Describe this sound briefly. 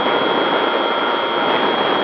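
RC model plane's motor and propeller heard from an onboard camera in flight: a steady high whine over a constant rush of air noise.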